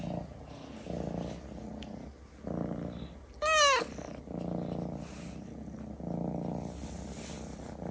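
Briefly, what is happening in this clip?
Young cat purring while being stroked.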